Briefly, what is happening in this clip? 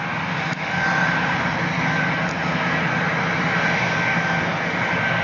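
Gulfstream G550 business jet's twin Rolls-Royce BR710 turbofans running at taxi power: a steady jet whine and rumble.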